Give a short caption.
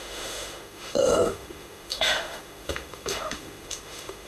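Two loud burps.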